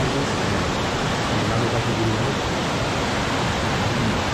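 Loud, steady rushing of the Yudaki waterfall, water cascading down the rock face.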